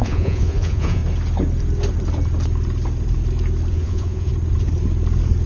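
Steady low rumble of a party fishing boat's engine running, with a few light clicks in the first two seconds.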